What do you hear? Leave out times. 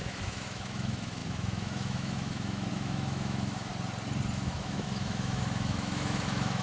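Three-gang lawn mower's engine running steadily.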